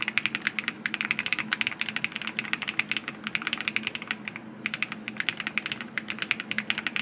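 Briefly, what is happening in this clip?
Typing sound test on a QK75N mechanical keyboard with Neo White linear switches on a polycarbonate (PC) plate: fast, dense keystrokes.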